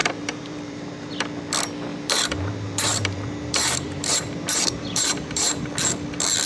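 Socket ratchet clicking as it backs a nut off a compressor mounting stud. The clicks start about one and a half seconds in and quicken to about three a second.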